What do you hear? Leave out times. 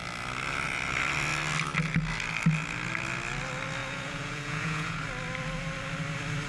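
Dirt bike engine running hard and accelerating, its pitch rising and falling through the gears, with wind rushing over the microphone.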